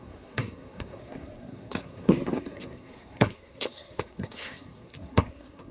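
Basketball play on hard ground: a string of sharp, irregular thuds and knocks from the ball and the player's feet close by.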